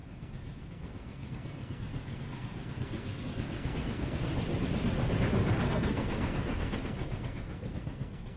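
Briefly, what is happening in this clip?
Steam locomotive passing.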